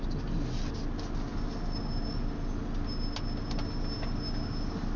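Steady low hum of a vehicle's engine running at low speed, heard from inside the cab. A few light clicks and a thin high whistle sound faintly over it around the middle.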